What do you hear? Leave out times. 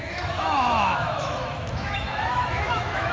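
A basketball being dribbled and bounced on a hardwood gym floor during play, the bounces echoing in the large gym, amid players' and spectators' voices.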